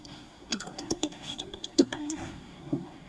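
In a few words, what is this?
computer click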